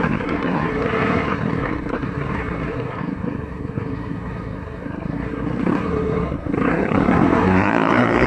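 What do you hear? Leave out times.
Dirt bike engine revving up and falling back again and again as the rider works the throttle and gears on a dirt track.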